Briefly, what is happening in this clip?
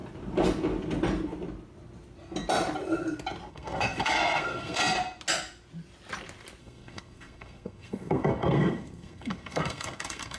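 Kitchen clatter as a meal is cooked and dished up: metal utensils and pans knocking, scraping and clinking on and off.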